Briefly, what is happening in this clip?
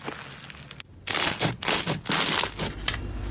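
Hands squishing and kneading slime: dense, sticky clicking and popping that changes texture several times.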